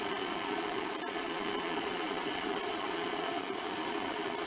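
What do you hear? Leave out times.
Handheld gas torch burning with a steady hiss, its flame heating copper pipe fittings for soldering.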